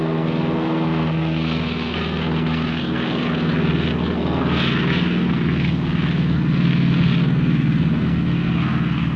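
Radial piston engines of a twin-engine propeller airliner running at takeoff power as it lifts off: a steady, loud drone that swells a little louder late on and falls away at the very end.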